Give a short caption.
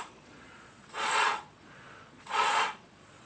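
A person blowing up clear balloons by mouth.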